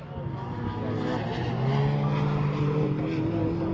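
Several racing cars' engines heard from a distance as a group of cars runs through a section of circuit, their notes climbing slowly in pitch and getting louder over the seconds.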